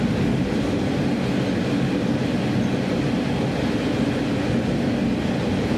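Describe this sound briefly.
A Sanriku Railway diesel railcar running along the line, heard from inside at the front: a steady, loud drone of engine and wheels on rail.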